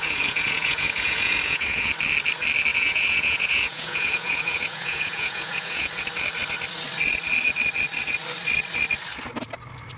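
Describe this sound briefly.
A steady low hum with scattered metal knocks and clinks while the steel bracket is set in a bench vise.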